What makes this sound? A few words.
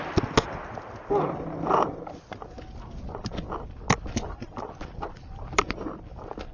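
paintball marker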